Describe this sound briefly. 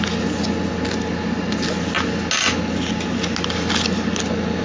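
A small clear plastic parts bag handled and opened by hand: scattered sharp crinkles and clicks, about half a dozen, over a steady low hum.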